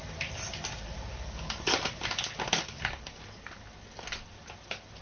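Dried fish frying in hot oil in a pan, the oil crackling and popping irregularly, thickest about one and a half to two and a half seconds in, over a low steady hum.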